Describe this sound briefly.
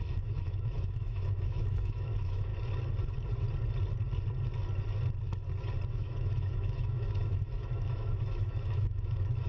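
Wind buffeting the microphone of a handlebar-mounted action camera on a moving road bike, with tyre and road noise: a loud, steady low rumble.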